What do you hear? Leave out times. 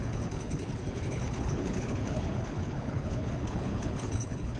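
A fairground ride running: a steady loud rumble and clatter of wheels on a track, with a few faint squeals.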